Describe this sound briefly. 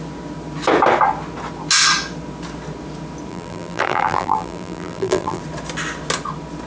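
Ingredients being added to a plastic blender jar.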